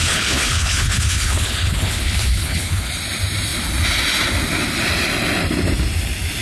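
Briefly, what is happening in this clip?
Two TNT Smoke Chest smoke fireworks hissing as they burn and pour out smoke.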